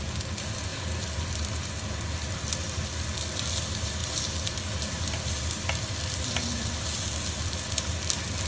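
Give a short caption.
Hot oil sizzling in a wok.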